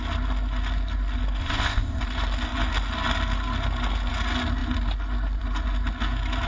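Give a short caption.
Mitsubishi Lancer Evolution IX rally car's turbocharged 2.0-litre four-cylinder engine running hard on a gravel stage, heard from inside the cabin, with steady tyre and gravel noise underneath.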